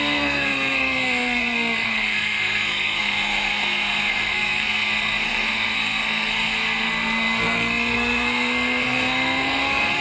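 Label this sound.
race car engine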